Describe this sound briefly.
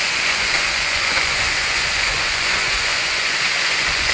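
Waterfall pouring down a rock face into a pool: a steady rushing of water, with irregular low rumbles underneath.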